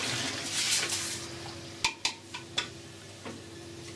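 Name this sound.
toilet flush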